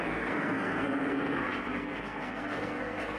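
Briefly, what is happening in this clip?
A motor vehicle engine running steadily.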